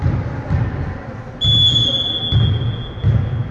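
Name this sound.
whistle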